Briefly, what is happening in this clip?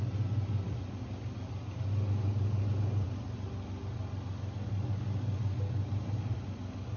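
Whirlpool twin-tub washing machine's wash tub running, its motor giving a loud, steady low hum over churning water and clothes.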